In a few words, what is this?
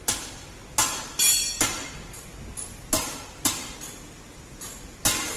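hammer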